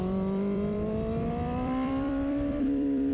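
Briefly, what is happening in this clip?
Honda CBR1000RR's inline-four engine pulling under way.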